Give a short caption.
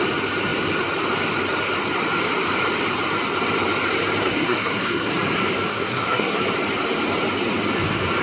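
British Airways Boeing 747-400's four jet engines running at taxi power as it rolls past and turns away: a steady, loud engine noise with a whine that rises slightly.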